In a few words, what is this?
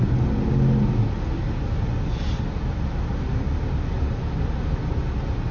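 car interior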